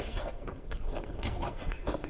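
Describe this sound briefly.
Close-miked eating: crisp, repeated crunching and chewing of fried battered chive fritters (nakuppi bora) eaten by hand with rice, with a few louder bites along the way.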